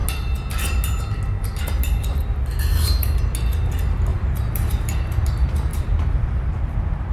Faulerbad, Hallenbad, und Kunst auf der Liegewiese im Faulerbad